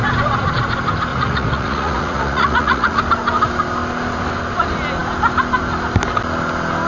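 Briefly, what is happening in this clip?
Outrigger boat's engine droning steadily under a wash of wind and rough water, with passengers' voices laughing and crying out now and then, including a few short rising-and-falling cries.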